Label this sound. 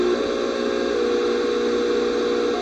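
radio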